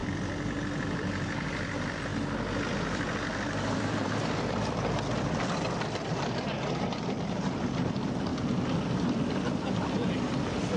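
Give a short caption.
Engines of old military vehicles, a truck, a Land Rover and a WWII jeep, driving past one after another on a dirt track.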